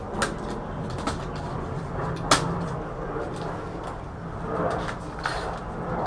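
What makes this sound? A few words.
power drill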